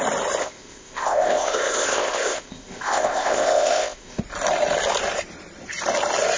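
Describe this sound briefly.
Milk squirting in rhythmic hand-milking strokes into a cut-down plastic bottle.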